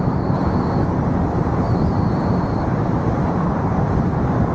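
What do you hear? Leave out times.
Steady road and engine noise of a car being driven along a street.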